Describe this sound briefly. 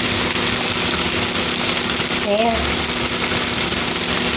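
Sardine, tomato and bell pepper sauce sizzling steadily in a stone-coated frying pan.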